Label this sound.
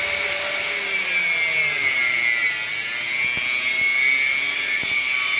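angle grinder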